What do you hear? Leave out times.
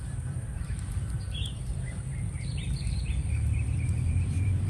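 Outdoor ambience: scattered short bird chirps and a brief rising whistle over a steady low rumble and a constant high-pitched hiss.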